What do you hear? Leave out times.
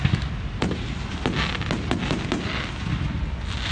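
Aerial fireworks display: shells and comets bursting in a rapid, irregular string of sharp bangs over a steady low rumble.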